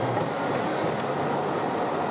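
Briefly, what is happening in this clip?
Converted bus driving up a grated steel loading ramp onto a ferry's car deck: a loud, steady rumble of engine and tyres on metal.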